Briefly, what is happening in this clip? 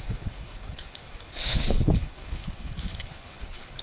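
Wind buffeting an outdoor microphone in low, irregular thumps.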